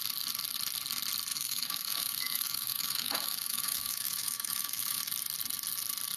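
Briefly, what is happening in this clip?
Small vibrobot's pager vibration motor running steadily, its wire legs rattling in a rapid buzz against a wooden tabletop as it walks.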